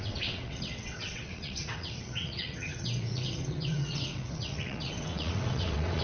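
Many small cage birds chirping together, a dense stream of short, high, downward-sliding chirps several times a second that overlap one another.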